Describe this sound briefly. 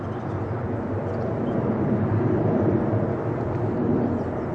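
The four GEnx-2B turbofan engines of a Boeing 747-8F freighter climbing out after takeoff.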